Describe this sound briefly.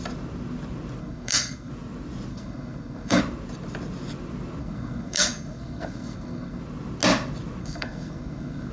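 One-piece 3D-printed PLA bistable compliant mechanism snapping over between its two stable positions as it is pushed back and forth by hand.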